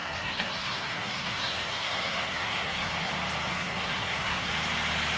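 Distant Fendt 712 tractor working a power harrow and seed drill, its engine a faint steady low drone that slowly grows louder. A few faint high chirps sound in the first couple of seconds.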